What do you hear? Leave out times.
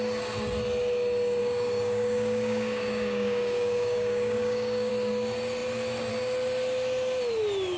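Upright vacuum cleaner switched on.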